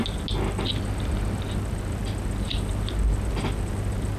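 Light clicks and taps of small parts being handled and fitted into the trigger housing of a KJW KC-02 airsoft rifle's trigger mechanism. The clicks come at irregular moments, the sharpest about half a second in, near the middle and at the end, over a steady low hum.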